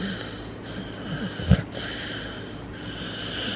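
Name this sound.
dog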